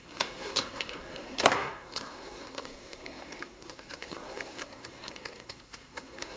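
Light rustling and clicking of loose foliage flock poured from a plastic packet into a container, with one louder rustle about one and a half seconds in.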